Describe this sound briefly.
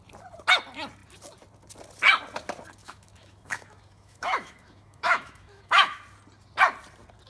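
Small puppy giving short, sharp, high barks while playing with a ball, about ten of them at uneven intervals, with light taps in between.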